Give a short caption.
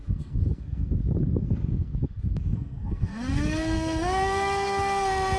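Electric motor and nose propeller of an RQ-11 Raven hand-launched drone running up before launch.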